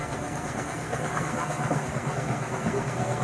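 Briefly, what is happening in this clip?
Passenger train in motion.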